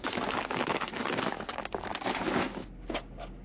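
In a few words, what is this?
plastic bag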